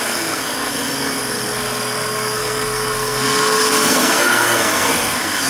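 BMW 328i E46's straight-six engine running steadily just after being started, breathing through a newly fitted K&N cone air filter and chrome intake tube. It starts and runs, so the intake install works. It gets a little louder about three and a half seconds in.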